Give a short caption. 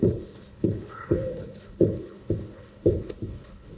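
Felt-tip marker writing on a whiteboard.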